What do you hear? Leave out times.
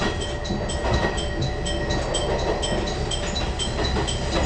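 Diesel railcar running on the line, heard from inside the cab: steady running noise with wheels clicking over rail joints and points as it comes into the station.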